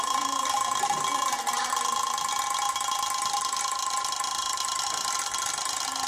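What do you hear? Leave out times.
Small battery-powered electric motor running steadily inside a toy built from two tin cans, a constant whir with a fast metallic rattle from the cans.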